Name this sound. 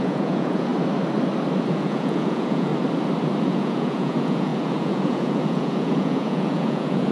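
river rapids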